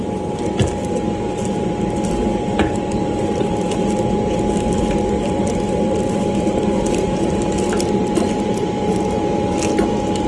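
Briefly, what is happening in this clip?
Electric blower motor of a K&N air flow demonstrator running steadily.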